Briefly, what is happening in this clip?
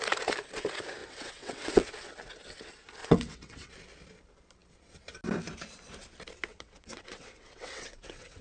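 Hands taking apart an old metal firefighter's helmet: scattered clicks and clinks of tools and small metal parts against the shell, with stretches of rubbing and scraping as the leather liner and strap are worked loose.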